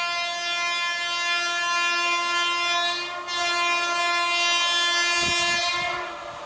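WAP-5 electric locomotive's horn sounding one long steady note, with a brief dip about three and a half seconds in, and cutting off about six seconds in. The approaching train's running noise then rises.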